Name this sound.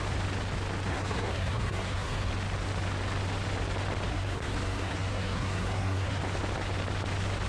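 film soundtrack noise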